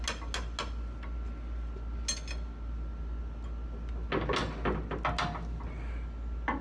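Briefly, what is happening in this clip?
Irregular metallic clicks and clinks in clusters.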